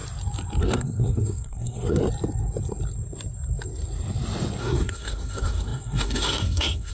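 Low wind rumble on the microphone, with a few short clicks and rustles, the sharpest about a second and about two seconds in, over a faint high steady whine.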